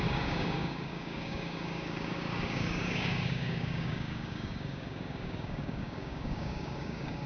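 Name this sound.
excavator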